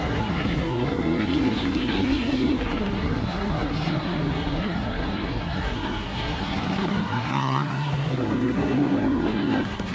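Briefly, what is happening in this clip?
Enduro motorcycle engine being ridden hard off-road, its pitch repeatedly rising and falling with throttle and gear changes, over a steady noisy rumble.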